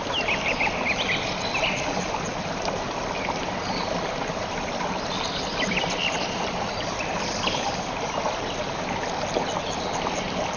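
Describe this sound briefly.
The Kükü river flowing steadily.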